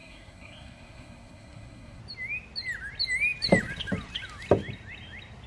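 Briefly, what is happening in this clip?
Backyard songbirds singing.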